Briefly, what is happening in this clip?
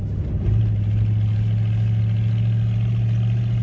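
The Ford Courier pickup's swapped-in engine, heard from inside the cab and exhausting through vertical stacks through the bonnet.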